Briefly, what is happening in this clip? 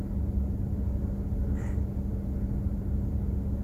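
Steady low rumble of a container ship under way, with a constant hum from its machinery running without change.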